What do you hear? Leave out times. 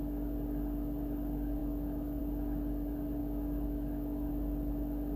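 A steady background hum with a constant tone, unchanging throughout.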